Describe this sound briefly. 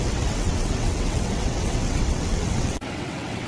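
Floodwater rushing, a steady dense noise of water pouring through dam spillway gates and over river rapids.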